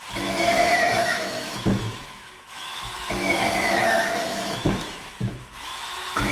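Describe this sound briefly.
Hilti compact cordless band saw cutting through thin-wall EMT steel conduit: a wavering, whining rasp, repeated as several short cuts.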